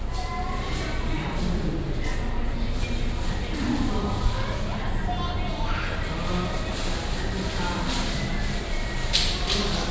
竹北天后宮, Zhubei City - In the temple
In the temple